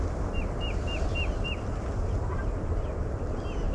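Steady low wind rumble on the microphone, with a bird giving two quick runs of short, falling chirps, about five a second, about half a second in and again near the end.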